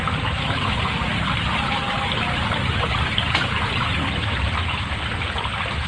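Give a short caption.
Water running steadily, a continuous trickling rush.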